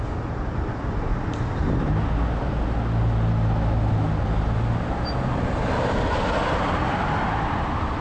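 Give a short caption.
City street traffic: a steady rumble of passing cars.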